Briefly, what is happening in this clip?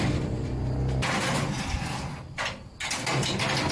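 Steel filing-cabinet drawers pulled out and pushed shut again and again on their metal slide rails, each run a rumbling slide with knocks as the drawer stops.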